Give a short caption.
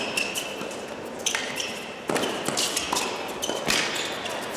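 Tennis ball struck by rackets and bouncing on an indoor hard court during a doubles rally.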